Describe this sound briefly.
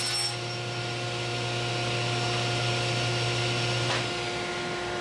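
Table saw running with its blade tilted to about 35 degrees, making a bevel cut through a pine board. The cut.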